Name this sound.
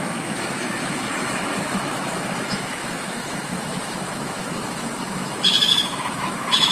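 bird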